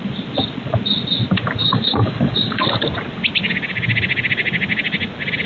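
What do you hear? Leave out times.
Tawny owl scrabbling and knocking on the dry wood of a hollow tree trunk as it comes up onto the rim of its nest cavity: a string of faint scrapes and taps.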